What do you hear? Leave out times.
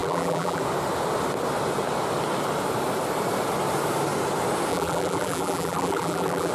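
A steady wash of distant city noise.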